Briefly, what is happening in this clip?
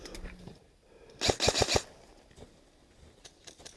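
Airsoft rifle firing in full-auto bursts.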